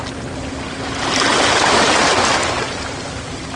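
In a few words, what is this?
waves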